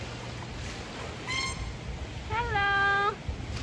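Beluga whale calls: a short high squeal about one and a half seconds in, then a longer, louder, lower squeal that wavers at its start and then holds one pitch, over a steady low hum.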